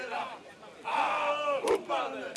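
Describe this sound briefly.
A group of men shouting a chant in unison for a cheering dance, in short loud repeated bursts, with a few sharp smacks among the shouts.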